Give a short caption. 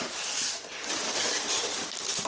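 A LEGO set's cardboard box being opened, a few sharp taps and clicks from the box and its flap.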